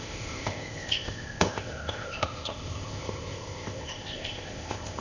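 Tennis ball being struck by racquets and bouncing during a rally: a few sharp pops, the loudest about one and a half seconds in. Behind them, a faint tone slides slowly downward in pitch over about four seconds.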